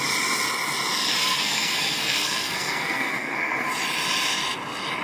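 Handheld gas torch flame running with a steady rush, burning clogged oil and carbon out of a small two-stroke hedge trimmer's muffler.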